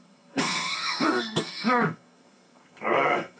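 A man coughing and clearing his throat in two bouts: a longer, partly voiced one about half a second in, and a short cough near the end.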